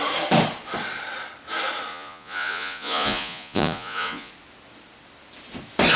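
A man breathing heavily while doing burpees, with three sharp thuds of feet and hands landing on a wooden floor, and a short quiet pause shortly before the last thud.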